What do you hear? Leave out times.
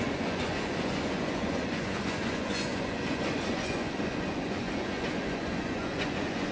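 Empty steel coke hopper cars of a CSX freight train rolling steadily past.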